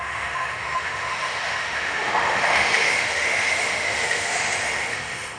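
A rushing, hissing mechanical noise with a faint steady whine from the projected video's soundtrack. It starts abruptly, swells to its loudest about halfway through and fades away just before the end.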